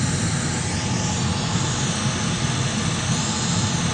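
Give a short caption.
Hot air rework station blowing a steady hiss over a replacement Intel JHL6340 Thunderbolt controller chip as it is reflowed onto the laptop motherboard.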